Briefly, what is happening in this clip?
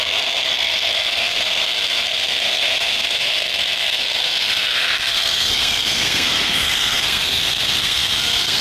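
Homemade HT18 turbocharger turbojet engine running with a loud, steady high-pitched whine over a jet roar.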